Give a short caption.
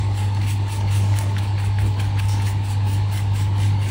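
Paintbrush stroking wet matte medium over a python skin on artboard.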